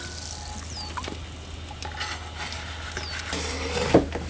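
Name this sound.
pouring liquid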